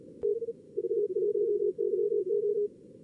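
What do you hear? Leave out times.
Fast Morse code (CW) from SkookumLogger's contest practice simulator at about 38 words per minute.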